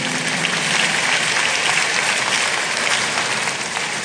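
Large congregation applauding in a big hall: a dense, steady clapping that eases a little toward the end.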